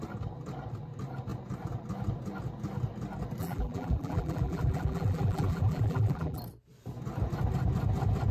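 Sewing machine topstitching through layered cork and lining fabric, the needle running in a quick, even rhythm. It grows louder and more distinct about four and a half seconds in and breaks off briefly about six and a half seconds in.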